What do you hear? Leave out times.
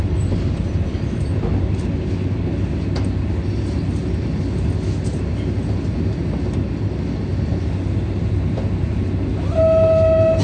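KiHa 47 diesel railcar standing at the platform, its engine idling with a steady low hum heard from inside the car.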